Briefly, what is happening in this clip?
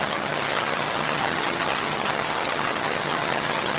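Steady rain falling on leafy plants.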